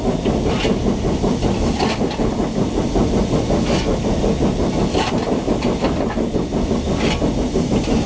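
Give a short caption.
BR Standard Class 9F 2-10-0 steam locomotive running under way: a steady heavy rumble and steam hiss, with irregular sharp clacks scattered through it.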